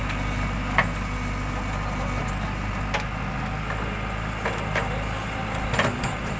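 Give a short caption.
Backhoe loader's diesel engine running steadily under load as the backhoe digs a trench.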